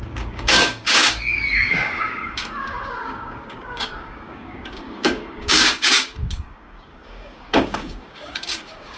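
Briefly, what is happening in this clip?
Sharp metallic clicks and clatters of sockets and a cordless impact driver being handled and tried on engine bolts.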